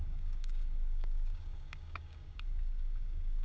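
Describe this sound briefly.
Car driving on wet tarmac, heard from a camera suction-mounted on the outside of the body: a steady low rumble of wind and road, with scattered sharp ticks of raindrops hitting the camera.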